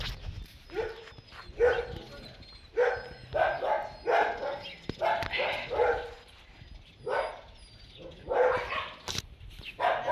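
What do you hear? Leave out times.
A dog barking again and again, short barks coming in runs with brief pauses between them.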